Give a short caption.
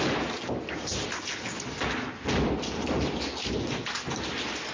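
A building shaking in a strong earthquake: a dense, continuous rattling with knocks and bangs. After a brief dropout a heavier, rumbling clatter follows as pieces of ceiling plaster fall and hit the floor.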